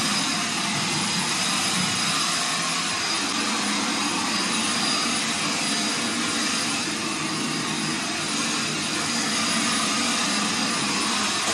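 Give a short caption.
Stick vacuum cleaner running steadily while being pushed over the floor: a constant whine over a rush of air.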